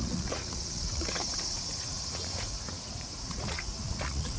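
A steady high-pitched chorus of insects buzzing, over a low uneven wind rumble on the microphone, with a few faint scattered clicks.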